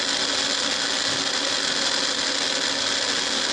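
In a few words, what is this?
milling machine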